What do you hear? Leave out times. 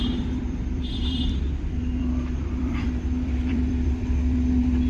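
Car engine running with a steady low rumble and hum.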